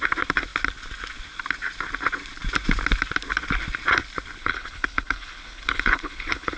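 Mountain bike riding fast down a rough forest trail, heard from a camera mounted on the bike: a constant irregular clatter of rattles and knocks from the bike over bumps and roots, over a low rumble of tyres on dirt.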